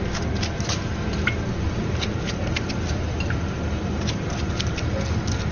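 Silicone pastry brush dabbing sticky sauce onto baked chicken wings in a foil-lined tray: light, irregular clicks and wet smacks, several a second, over a steady low hum.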